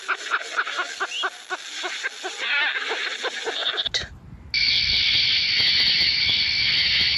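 King penguin colony calling: many short pitched calls overlapping for about four seconds. After a brief drop about four seconds in, a steady high-pitched buzz takes over.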